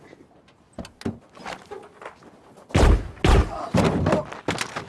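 Two heavy thunks about three seconds in, followed by a run of footsteps on the ground.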